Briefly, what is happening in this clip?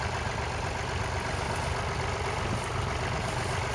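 1961 Massey Ferguson 35's 2.5-litre three-cylinder diesel engine idling steadily, with a few brief knocks.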